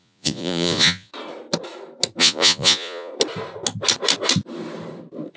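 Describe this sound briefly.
Small neodymium magnetic balls clicking and clacking as blocks of them snap together and are pressed into place, in quick clusters of sharp clicks over a softer rattle of the balls shifting against each other.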